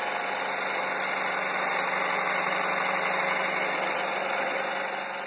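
Steady, unchanging metalworking machine noise on steel, with a low hum underneath, fading out near the end.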